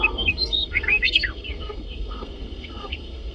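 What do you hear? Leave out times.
Backyard chickens calling in the pen: many short high chirps.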